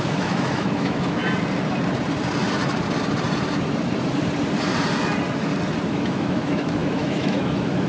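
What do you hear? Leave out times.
Steady low rumble of vehicle engines and traffic, from a Jeep Wrangler crawling slowly over a log obstacle and the road beside it.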